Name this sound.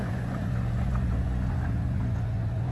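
vehicle engine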